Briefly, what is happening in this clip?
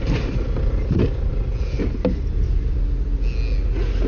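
A steady low rumble under a few scattered knocks and clicks as tools are rummaged out of a box. No power tool is running yet.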